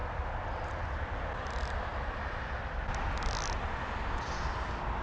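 Steady outdoor background rumble, with a few short rasping bursts as fly line is pulled off an Orvis fly reel by hand, the clearest about three and a half seconds in.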